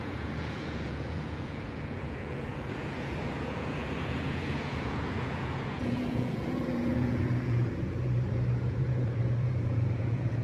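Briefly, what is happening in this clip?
Road traffic: cars driving by in a continuous wash of engine and tyre noise.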